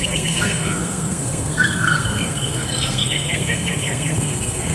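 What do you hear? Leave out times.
Nature ambience of songbirds chirping.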